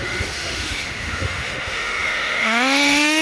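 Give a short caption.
Small remote-control model car motor whining.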